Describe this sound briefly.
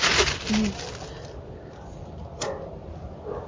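Crinkly material being handled.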